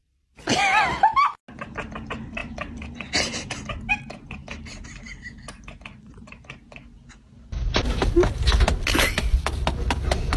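A cat meows once about half a second in, with a bending pitch. A run of quick clicks and short chirps follows, typical of a cat chattering at something outside a window. Near the end a louder, noisier stretch with sharp clicks takes over.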